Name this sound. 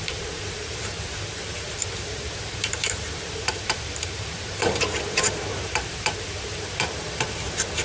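handling clicks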